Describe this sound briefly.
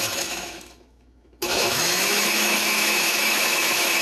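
Countertop glass-jar blender on its smoothie setting, crushing ice with frozen strawberries and orange.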